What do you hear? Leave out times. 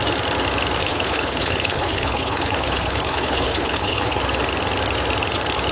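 EMD diesel freight locomotive engines running as a grain train moves past.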